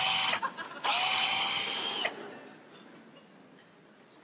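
Power drill with a long bit boring lengthwise through a carrot, run in two bursts, a short one and then one of about a second, its motor whine rising as it spins up and cutting off abruptly each time.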